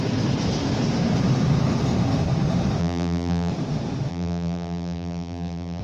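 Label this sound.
freight train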